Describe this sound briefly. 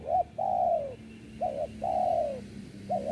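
Spotted dove cooing over and over: a long series of short, slightly falling coo notes in phrases of two to four, with brief pauses between phrases.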